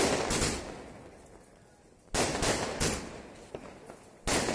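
Aerial shells from a 120-shot stacked rocket box firework bursting overhead: six sharp bangs in three close pairs about two seconds apart, each fading off in a long echo.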